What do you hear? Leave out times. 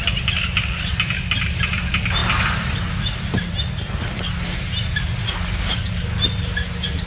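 Outdoor forest ambience: birds chirping.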